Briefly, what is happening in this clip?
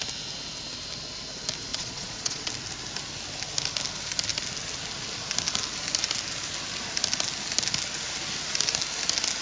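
N gauge model train, a KATO ED79 electric locomotive pulling ten passenger coaches, rolling along the track: a steady hiss of wheels and motor with rapid, irregular clicking.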